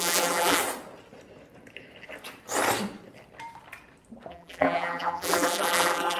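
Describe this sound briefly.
A person slurping noodles from a bowl in airy, noisy gulps.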